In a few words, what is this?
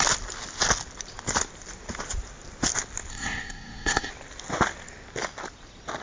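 footsteps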